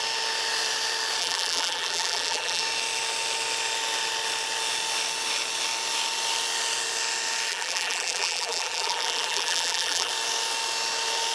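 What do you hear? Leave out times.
Electric hair clippers running with a steady hum, cutting short hair at the back and sides of a man's head.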